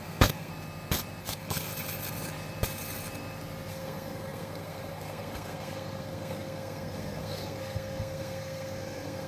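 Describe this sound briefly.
Surgical instruments clicking and tapping during open surgery.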